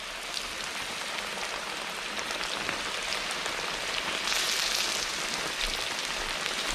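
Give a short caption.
Corn-flour-dredged fish fillets frying in hot oil in a cast-iron skillet: a steady crackling sizzle that grows louder as more fillets go into the pan.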